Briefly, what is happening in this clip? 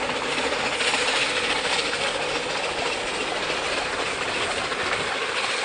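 A train of loaded coal wagons rolls past behind a C2 narrow-gauge steam locomotive.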